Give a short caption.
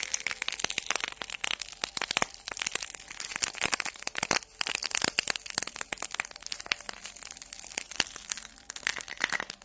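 Dense, continuous crackling and clicking of long acrylic fingernails tapping and scratching right up against a furry windscreen microphone.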